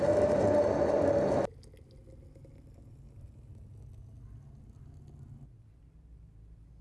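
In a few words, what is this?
blender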